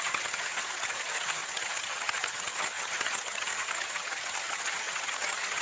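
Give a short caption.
Steady rain falling, an even pattering hiss with no letup.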